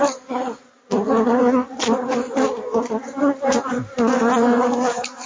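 Honey bees buzzing loudly and close to the microphone, a dense, wavering hum from many wings, with a few light clicks. It is the sound of a defensive, agitated colony stirred up by the opened hive.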